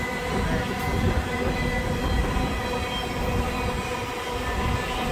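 Freight train of covered grain hopper cars rolling steadily past: a continuous rumble of wheels on rail with thin, steady squealing tones from the wheels held over it.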